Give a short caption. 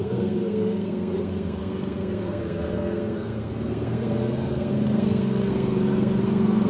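Off-road Suzuki Jimny engine revving under load as the 4x4 climbs a rutted dirt track.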